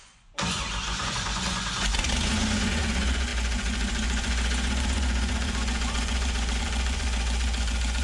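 Mid-mounted engine of a 1967 Mustang fastback starting up about half a second in, catching fully about one and a half seconds in and then running loudly and steadily. It is the engine's first start on a newly installed Holley Dominator EFI system.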